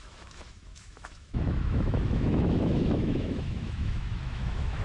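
Wind buffeting the microphone, a loud low rumble that starts abruptly about a second in and continues; before it, only a few faint clicks.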